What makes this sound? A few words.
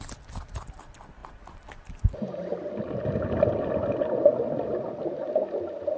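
calf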